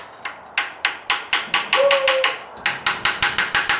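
Small brass hammer lightly tapping a flanged main bearing shell down into its saddle in a 1947 Ford 8N engine block, coaxing it to seat: a quick run of light metallic taps, about five a second, starting half a second in with a short break near three seconds.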